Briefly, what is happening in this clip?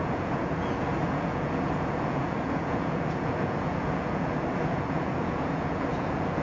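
Steady in-flight cabin noise of an Airbus A320 airliner: jet engine drone and rushing airflow heard from inside the cabin, with a low hum throughout.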